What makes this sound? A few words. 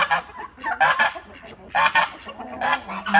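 goose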